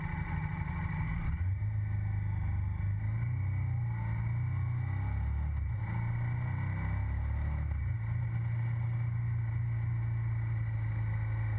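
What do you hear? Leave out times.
KTM 990 SMR's V-twin engine running under way, picked up right beside its exhaust silencer together with road and wind noise.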